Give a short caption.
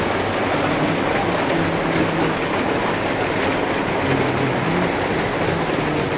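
Steady rain on a corrugated metal roof, heard from underneath as a dense, even hiss.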